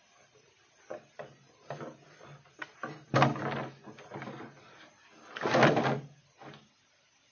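A series of hollow knocks and scrapes from bamboo being handled, with two louder knocks about three seconds in and a longer scrape-like knock just over five seconds in.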